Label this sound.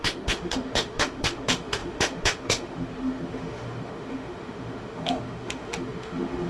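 nail polish bottle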